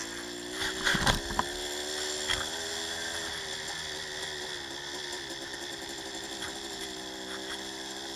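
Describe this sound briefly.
The 1984 Suzuki TS185's two-stroke single-cylinder engine running at low, uneven revs.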